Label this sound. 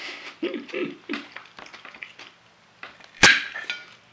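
fork on plate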